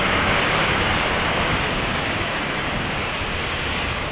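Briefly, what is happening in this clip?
Ocean surf washing onto the beach: a steady hiss with no engine tone audible.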